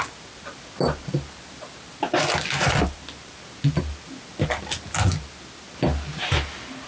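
Handling of a paperboard pastry box and bungeoppang: light rustling and soft taps in short separate bursts, about seven times, as the fish-shaped pastries are lifted out of the box and set on a ceramic plate.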